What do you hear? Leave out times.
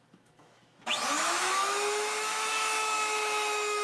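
A few light knocks of wood being handled.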